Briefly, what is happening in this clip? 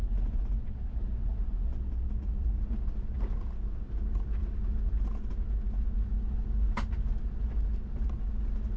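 Toyota Land Cruiser 70's 1HZ inline-six diesel running steadily as it drives along a dirt forest road, with scattered short clicks and knocks from the tyres and gravel.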